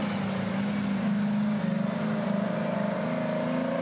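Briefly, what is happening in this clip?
Large diesel engine of a loaded International Harvester Pay Hauler 350B dump truck pulling across dirt, with other earthmoving machines running.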